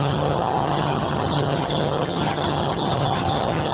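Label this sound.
bird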